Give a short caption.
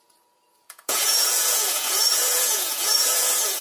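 Electric mixer grinder (mixie) run in short pulses: a softer run first.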